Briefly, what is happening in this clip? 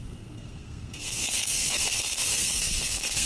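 Firework rocket motor strapped to a vape tank, hissing loudly as it burns.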